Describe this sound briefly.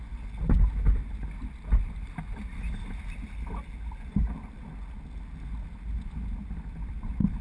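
Water rushing along the hull of a J80 sailboat under sail, with wind rumbling on the onboard camera's microphone.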